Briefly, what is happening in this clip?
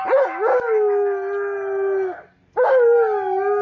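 An Alaskan malamute howling along with several children who imitate howls, their voices overlapping in long, falling howls.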